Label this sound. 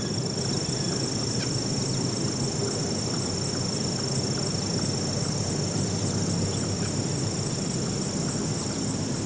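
insect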